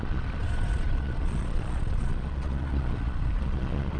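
Boat motor running steadily, with wind buffeting the microphone.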